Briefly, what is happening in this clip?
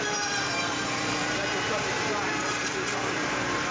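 Handheld wood router running and cutting into small wooden blocks: a steady motor whine with several held tones over dense, continuous shop noise.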